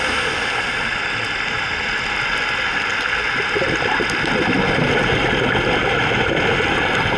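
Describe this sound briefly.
Scuba diver breathing through a regulator underwater.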